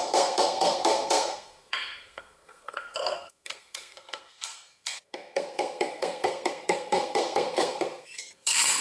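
Small hammer rapidly tapping a connecting rod cap on a small-block Chevy crankshaft to knock it loose, metallic ringing taps at about five half a second in two runs, with a louder clatter near the end.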